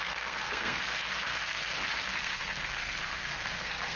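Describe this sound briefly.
Sliced peppers, onions, sweet potatoes and tomatoes sizzling as they go into hot oil rendered from sausages in a frying pan.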